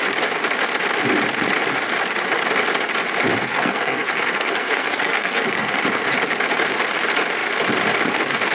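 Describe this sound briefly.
Steady rain on the car's windshield and roof, heard from inside the cabin.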